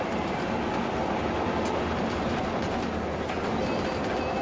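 Steady drone inside the cabin of a Scania coach running at highway speed: engine and tyre noise with no change in pace.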